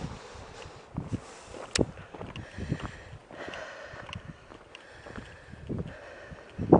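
Footsteps on a dirt and gravel farm track, irregular and faint, with one sharper click about one and a half seconds in and a brief louder noise near the end.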